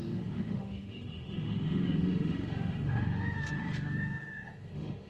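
A rooster crowing once, one long call starting about two and a half seconds in, over a steady low rumble.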